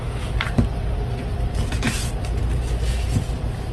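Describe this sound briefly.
A sheet of copy paper rustling and sliding as it is folded in half and the crease is smoothed flat by hand: a few faint, soft swishes over a steady low hum.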